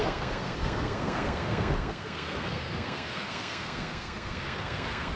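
Small waves breaking and washing over a pebble shore, with wind rumbling on the microphone, stronger for the first couple of seconds. A brief rising voice sound right at the start.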